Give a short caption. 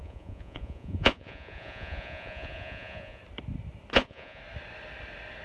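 Paslode cordless trim nailer firing nails into new bay-window trim boards.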